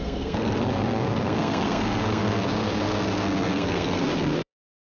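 A pack of Moto3 racing motorcycles, with 250 cc single-cylinder four-stroke engines, going past at racing speed: a loud, dense engine noise that swells about half a second in and cuts off suddenly near the end.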